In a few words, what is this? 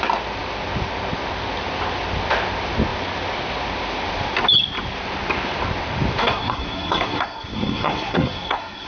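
hand filing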